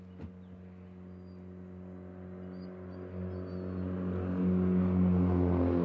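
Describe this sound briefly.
A motor vehicle's engine hum draws near on the road and passes.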